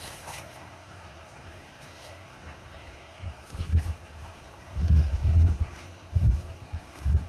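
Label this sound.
pouring liquid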